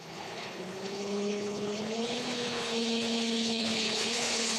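Alcohol Super Stock pulling tractor's engine running at high revs on the track, its pitch rising slightly in the first couple of seconds and then holding steady, with a hiss building up behind it.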